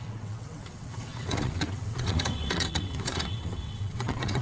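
Metal hand tools clinking and knocking against a Volkswagen Vento steering rack as pliers grip its end and a large socket is held on it, a scatter of sharp clicks starting about one and a half seconds in, some with a short metallic ring. A steady low hum sits underneath.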